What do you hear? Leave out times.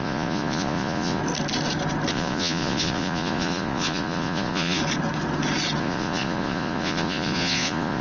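Sheets of paper handled and slid across a table: intermittent rustling and scraping.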